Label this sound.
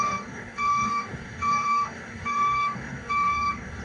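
reversing alarm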